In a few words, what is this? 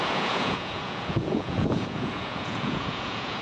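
wind noise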